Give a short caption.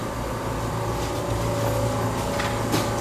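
Inside the car of an ET127 series electric train in the depot yard: a steady low hum from the train's electrical equipment.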